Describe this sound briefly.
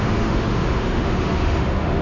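Steady road noise heard from a moving motorcycle taxi in city traffic: the motorcycle's engine and the surrounding cars and buses blend into a dense, unbroken rush.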